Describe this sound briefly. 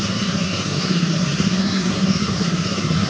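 Tractor's diesel engine running steadily under load while pulling a field cultivator, heard from inside the cab as an even, unchanging drone.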